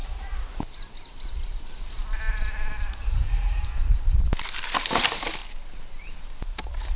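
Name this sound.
livestock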